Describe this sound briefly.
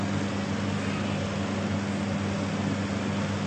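Semi-automatic washing machine's spin dryer running on a newly fitted spin timer: a steady motor hum over a rushing whir.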